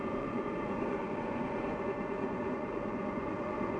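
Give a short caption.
Heavy ship machinery rumble.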